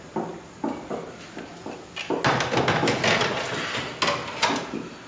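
Metal baking tray sliding onto an oven rack: a scatter of small knocks and clicks, then a louder scraping clatter about two and a half seconds in as the tray goes in, followed by a couple more knocks.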